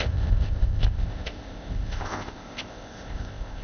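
Wind buffeting the microphone: a loud, uneven low rumble, strongest in the first couple of seconds, with a few light clicks scattered through it.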